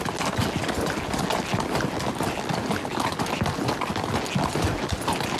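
Horse's hooves clopping on a rocky dirt trail at a walk, an uneven run of sharp knocks of stone and hoof.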